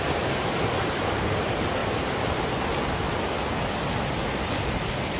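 Steady rush of a mountain valley stream flowing over rocks.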